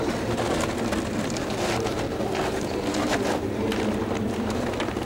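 Glued gauze and jute facing being peeled off the face of a mosaic panel: soft rustling with scattered faint crackles as the cloth comes away from the tesserae.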